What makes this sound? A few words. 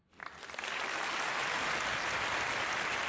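applause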